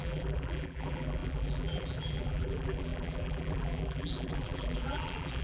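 Small birds chirping in short, scattered high calls, the sharpest about half a second in, over a steady low outdoor rumble and faint distant voices.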